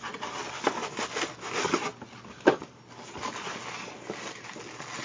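Paper packaging rustling and crinkling as the contents of a box are handled, with scattered light clicks and one sharper tap about two and a half seconds in.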